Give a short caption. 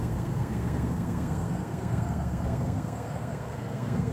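Canal water taxi's engine running loud and steady while the boat is under way. A thin high whine wavers up and down above it.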